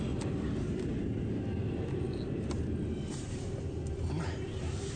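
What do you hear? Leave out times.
CSX intermodal freight train passing: a steady low rumble of wheels on the rails, heard from inside a car, with a few sharp clicks.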